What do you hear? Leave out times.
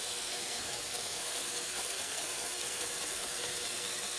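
Lego Technic electric motors driving plastic gear trains, running steadily with a constant mechanical whir and gear noise and a faint steady hum.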